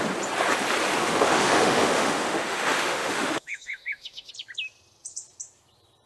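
A steady wash of surf, like waves on water, that cuts off suddenly about three and a half seconds in. Then comes a quick run of bird chirps, a couple more after a short pause, and then quiet.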